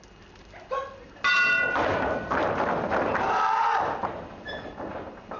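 Wrestling ring bell rung about one and a half seconds in to start the match, followed by the crowd shouting and cheering.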